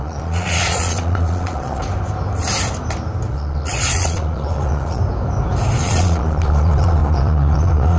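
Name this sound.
knife cutting paper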